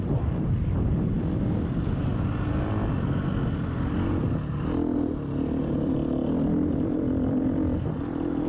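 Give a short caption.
Enduro dirt bike engine heard from on board while riding, its revs rising and falling again and again.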